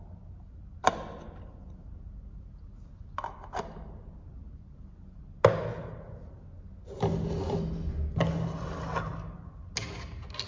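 Miniature plastic toy pots and lids being set down and pushed about on a ribbed tabletop: separate sharp plastic clacks, two longer scraping slides past the middle, and a quick run of clacks near the end.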